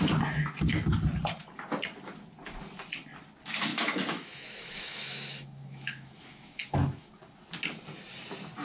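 Close mouth sounds of a person eating rice and curry by hand: wet chewing and lip smacks as a string of short clicks, with one longer, louder wet sound about four seconds in.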